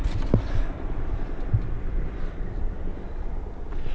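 Wind buffeting the microphone: a steady low rumble with one short click about half a second in.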